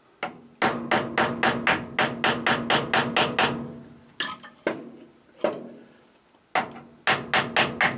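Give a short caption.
A small steel hammer taps on a brass ferrule, peening its edge down tight against the wooden handle to form a crown.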